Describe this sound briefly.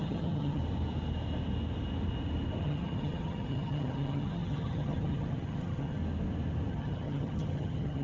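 Steady road and engine noise inside a car's cabin cruising at highway speed.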